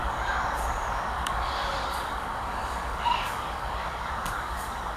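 Steady outdoor background noise over a constant low rumble, with one sharp click about a second in.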